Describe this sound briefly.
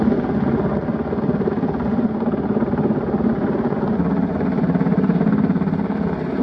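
Sikorsky UH-60 Black Hawk helicopter hovering steadily overhead under load, carrying a chairlift tower head on a long line. The rotor and turbine sound is loud and unbroken.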